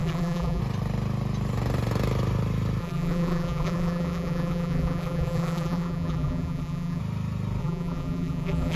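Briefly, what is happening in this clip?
MachPro MP15 mini excavator's small diesel engine running under hydraulic load while the boom and arm are worked, with scattered knocks and clatter.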